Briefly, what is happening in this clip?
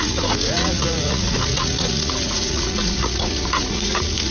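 Mushrooms, baby corn and onion sizzling in butter in a frying pan while being stirred with a steel spoon. The spoon clicks and scrapes against the pan many times over a steady frying hiss.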